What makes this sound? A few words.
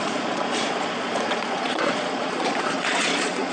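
ambience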